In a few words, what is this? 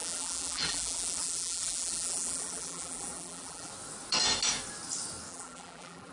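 frying pan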